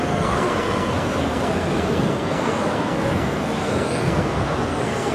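Several 1/10-scale electric off-road RC buggies racing: a steady noisy wash with the faint whine of the motors rising and falling as the cars accelerate and brake.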